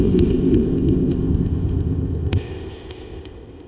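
Low humming drone of a logo-reveal soundtrack fading out slowly, with faint short high ticks over it.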